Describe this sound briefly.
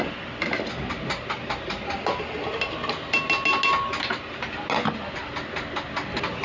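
Glass blender jar and kitchen items being handled and set down: scattered clinks and knocks.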